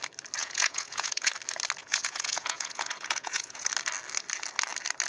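Thin plastic packaging crinkling and rustling as it is handled and opened, a continuous run of small irregular crackles.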